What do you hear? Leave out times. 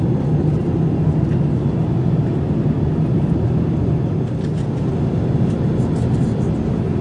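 Steady cabin noise of a Boeing 787-8 airliner in flight, a low, even rush.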